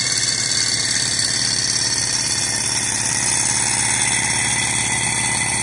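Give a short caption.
Alpha-type hot-air Stirling engine model running unloaded with its generator taken off, a steady mechanical whir with several high-pitched tones.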